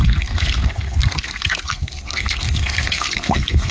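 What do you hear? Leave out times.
Many catfish writhing and flapping in shallow muddy water: a dense, crackling mix of small splashes and trickles.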